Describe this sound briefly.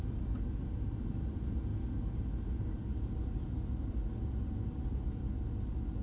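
Cabin noise inside a Boeing 737 MAX 8 descending to land: a steady, loud rush of engine and airflow noise.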